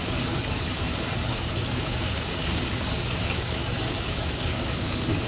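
Onion and tomato masala sizzling in oil in a pan, a steady, even hiss.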